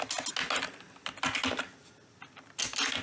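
Computer keyboard typing: three short runs of keystrokes, with a quiet pause of about a second between the second and third.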